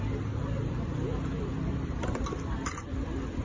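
Busy cafe background: a steady low rumble with indistinct voices. A few sharp plastic clicks come about one and a half to two and a half seconds in as the takeaway container is handled.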